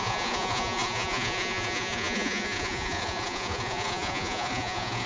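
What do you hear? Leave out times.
Irish Rail 22000 Class diesel multiple unit passing slowly at close range, its underfloor diesel engines running and wheels rolling on the rails.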